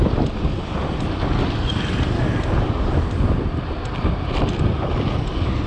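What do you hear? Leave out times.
Wind buffeting the microphone on a moving bicycle, a steady loud low rumble with a few faint clicks.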